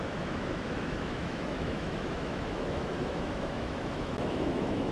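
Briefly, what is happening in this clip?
Ocean surf breaking and washing up a sandy beach, with wind buffeting the microphone.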